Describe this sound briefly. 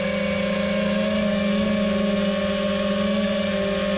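iFlight Titan XL5 5-inch FPV quadcopter's motors and propellers whining steadily in flight.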